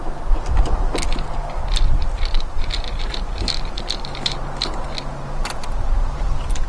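Hand screwdriver backing screws out of the edge of an RV entry door lock: scattered small metallic clicks, ticks and scrapes, with a cluster of quick ticks in the middle, over a steady low rumble.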